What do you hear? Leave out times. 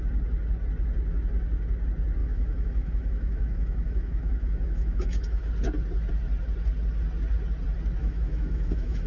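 Truck's diesel engine and road noise heard from inside the cab while driving on a gravel track, a steady low drone.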